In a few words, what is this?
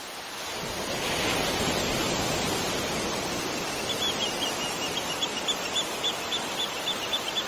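waterfall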